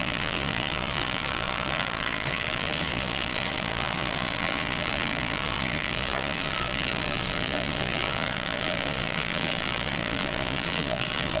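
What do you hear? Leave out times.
Steady, unbroken din of sawmill machinery running, with a Wood-Mizer LT50 band sawmill in operation.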